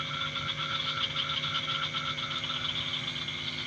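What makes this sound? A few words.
frogs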